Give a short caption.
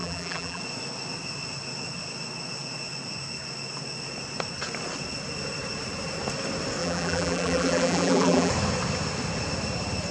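Steady high drone of insects.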